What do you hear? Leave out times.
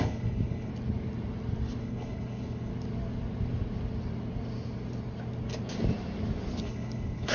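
Small metal parts and wires of a plasma-cutter hand torch clicking and clinking as they are handled. The light knocks are scattered.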